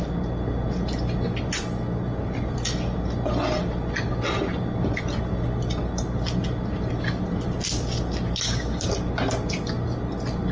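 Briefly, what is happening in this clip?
Scattered sharp clicks and small crackles of snow crab shell and meat being picked apart by hand, with occasional chewing sounds, over a low steady hum.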